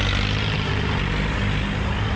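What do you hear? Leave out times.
A line of vintage tractors, among them a red Massey Ferguson and a blue Fordson, driving past one after another with their engines running steadily.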